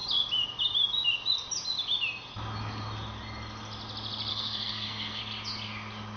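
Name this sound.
songbird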